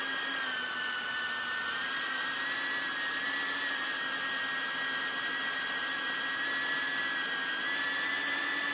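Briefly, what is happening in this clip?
Camera drone's propellers and motors whining steadily in flight, the pitch dipping and rising a little now and then as it manoeuvres.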